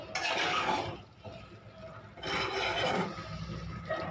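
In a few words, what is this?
spoon in pan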